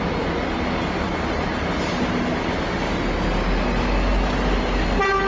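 V/Line N class diesel-electric locomotive running with its EMD 645 two-stroke V12 diesel, the low engine rumble growing heavier about three seconds in as it pulls away under power. A short, steady horn tone sounds about five seconds in.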